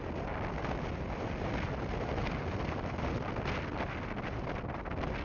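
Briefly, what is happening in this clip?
Wind buffeting the microphone aboard a moving boat: a loud, steady rush, heaviest in the low end, with no let-up.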